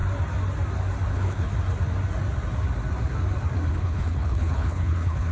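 Tractor's diesel engine running steadily at low revs, a continuous low drone.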